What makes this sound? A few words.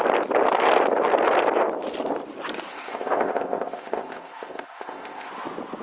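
wind noise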